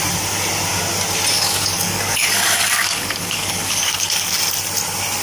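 Ice cubes tipped from a plastic scoop into a glass mug, sliding and clinking into the glass in a short rattle about two seconds in, with a few lighter clicks later, over a steady background hum.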